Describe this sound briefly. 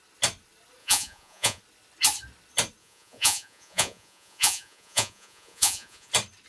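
Air-driven transfer pump of a polyurethane spray rig stroking steadily.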